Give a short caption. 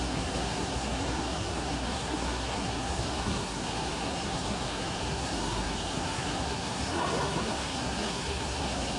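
Fast, rocky mountain river rushing through whitewater rapids: a steady, even rush of water throughout.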